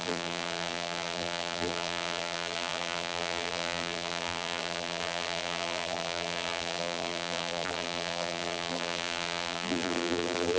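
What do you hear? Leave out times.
Vacuum cleaner running steadily over carpet.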